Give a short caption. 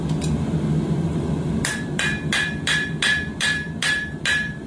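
Hand hammer forging a red-hot coil-spring steel knife blade on an anvil.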